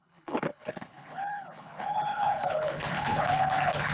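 Live concert audience whooping and clapping as the sound fades in from silence about a second in. The clapping grows denser, over a low steady hum.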